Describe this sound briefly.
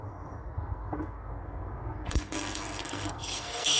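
Electric welder arc crackling on steel tube.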